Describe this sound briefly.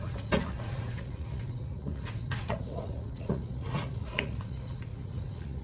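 Wooden spoon stirring a thick cream-and-tomato sauce in a nonstick skillet: soft scraping and wet squishing, with a few sharper taps of the spoon against the pan, over a steady low hum.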